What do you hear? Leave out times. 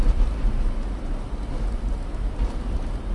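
Car driving over rutted, slushy snow and ice, heard from inside the cabin by a dashcam: a steady low road rumble with scattered knocks and crackles from the tyres on the ruts.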